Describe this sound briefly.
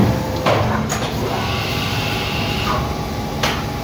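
Perfecta Seypa 92 PMC guillotine paper cutter running with a steady hum while cutting a stack of 115 g coated cover paper, with repeated clicks and knocks from the machine's cycles.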